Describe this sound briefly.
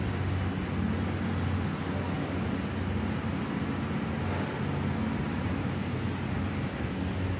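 Steady low mechanical hum over constant background noise.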